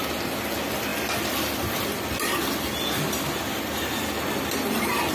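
Spinach and vegetable chorchori sizzling in a stainless steel pot as a steel spoon stirs it. A few light clicks of the spoon against the pot sound through the steady sizzle, the loudest about two and a half seconds in.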